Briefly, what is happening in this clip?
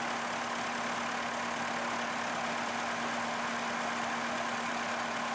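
Dronningborg combine harvester running steadily while its unloading auger pours grain into a trailer: an even machine hum with one constant low tone and a hiss of pouring grain, unchanging throughout.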